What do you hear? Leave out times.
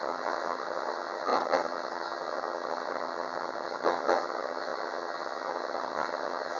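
213 series electric train heard from inside the front car: wheels clicking over rail joints in pairs under a steady running rumble. The pairs come further apart and grow softer as the train slows into the station.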